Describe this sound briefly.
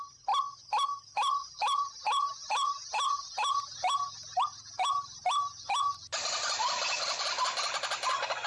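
E388 bird-lure loudspeaker playing a recorded bird call from its memory card.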